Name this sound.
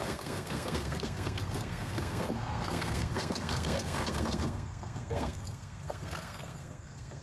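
soil pouring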